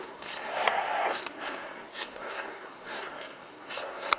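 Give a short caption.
Bicycle being ridden along a road: a steady run of mechanical clicking and rattling from the bike and its handlebar-mounted gear over tyre noise, with irregular sharp clicks and knocks throughout.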